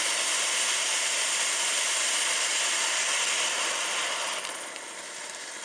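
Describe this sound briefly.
A fused battery of eighteen PyroArt Zwergenaufstand Category 1 firework fountains burning at once, giving a loud, steady hissing rush.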